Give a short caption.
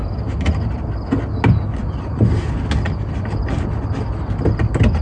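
Scattered light clicks and knocks of a cargo-area interior trim piece being handled and slid onto its mounts.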